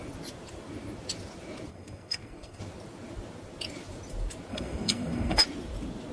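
Metal bottle caps set one at a time into a latex coaster mould: a string of light, irregular clicks and taps, the loudest near the end.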